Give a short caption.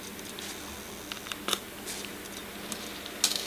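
Hands rustling and pressing curly human hair and a closure against a fabric wig cap.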